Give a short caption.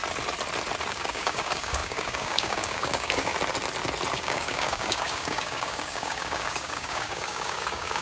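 Steady rain falling on wet rooftops: a dense, even hiss of drops with scattered sharper drop ticks.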